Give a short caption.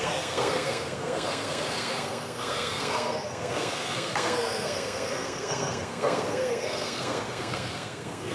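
Several electric RC touring cars racing, their motors whining up and down in pitch as they accelerate and brake.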